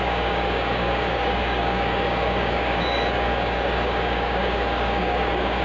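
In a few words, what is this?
multimeter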